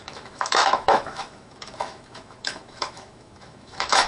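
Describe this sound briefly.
Stiff clear plastic clamshell packaging crinkling as it is handled and pried open, in three short bursts.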